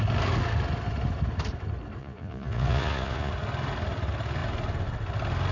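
Honda Shine motorcycle's single-cylinder engine running and being revved: loud for about two seconds, easing off briefly, then picking up again and holding steady.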